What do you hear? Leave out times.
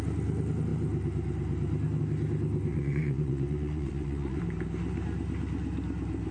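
Rock-crawling buggy's engine running under load while climbing rock.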